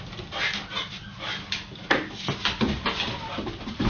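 Labrador Retriever puppy moving about on a wooden porch deck with a bird wing: irregular clicks and scuffs, with small dog sounds mixed in.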